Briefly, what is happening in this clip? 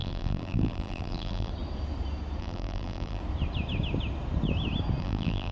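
Low, steady rumble of a Class 37 diesel locomotive's English Electric V12 engine as it approaches slowly. Birds chirp and trill over it at intervals.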